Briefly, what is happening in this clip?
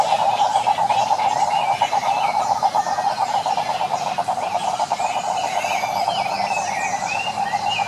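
Cane toad calling: one long, unbroken low trill of fast pulses at a steady pitch, given with its vocal sac puffed out. Birds chirp and whistle higher above it.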